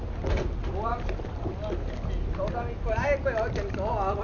北寮村, Huxi Township - Waves and Tide
At the beach, sound of the Waves
Zoom H2n MS+XY
Penghu County, Huxi Township, 21 October 2014, ~15:00